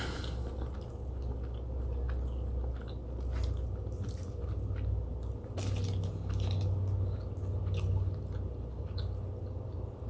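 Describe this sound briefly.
Close-miked chewing of breakfast food, with wet mouth clicks and small crunches.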